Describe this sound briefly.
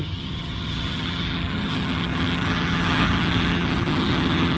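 John Deere tractors' diesel engines running steadily at working revs while pulling trailed mowers through grass.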